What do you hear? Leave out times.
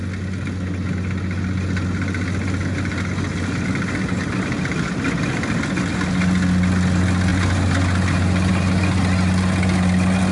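Kubota DC70 combine harvester working a rice crop.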